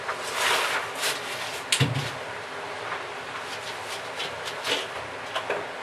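A large wooden board being carried and handled: a scraping rustle, then a dull knock about one and a half seconds in as the panel bumps, followed by a few light taps and scrapes as it is stood upright against a wall.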